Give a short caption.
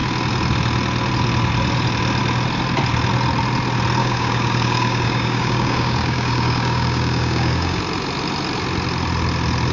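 JCB 3DX backhoe loader's diesel engine running as the backhoe arm digs and swings.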